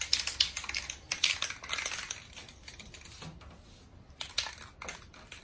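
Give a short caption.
Aerosol can of frosted-glass spray finish being shaken.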